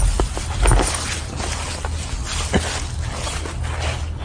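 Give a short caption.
Footsteps crunching and rustling through dry fallen leaves in a steady walking rhythm.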